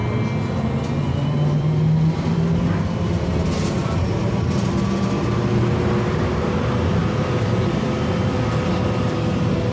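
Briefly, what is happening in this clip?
Inside a VMZ-5298.01 trolleybus under way: the electric traction drive whines over a steady rumble of tyres and road.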